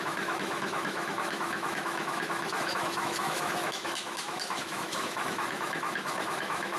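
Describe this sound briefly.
Mechanical power hammer pounding a red-hot steel blank into a brick trowel.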